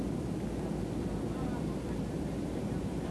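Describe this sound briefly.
Steady jet airliner cabin noise at a window seat: the low, even rumble of the engines and airflow while the plane is on its descent.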